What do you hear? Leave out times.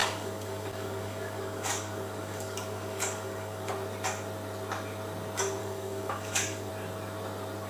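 Nessmuk knife blade shaving willow wood while carving a spoon.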